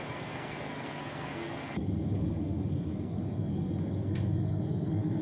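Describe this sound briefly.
Diesel railcar heard from inside the cabin.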